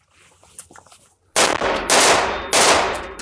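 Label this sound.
rifle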